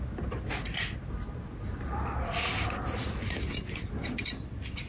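Steel scissors being handled and opened, giving a few light metallic clicks of the blades, with a short rustle of handling about two and a half seconds in.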